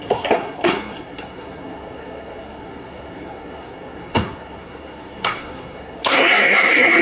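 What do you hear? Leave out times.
A few knocks and clicks as the jar of an electric mixer grinder is handled and set on its base.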